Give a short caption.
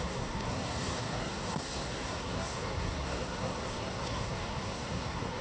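Steady hum and hiss of electric trains standing at a station platform with their auxiliaries running.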